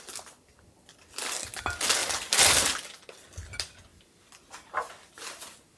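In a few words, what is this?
plastic bag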